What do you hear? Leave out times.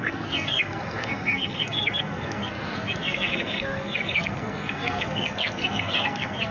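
Several young chickens clucking and peeping as they feed on a corn cob, a constant chatter of short, high, quick calls with a few louder clucks.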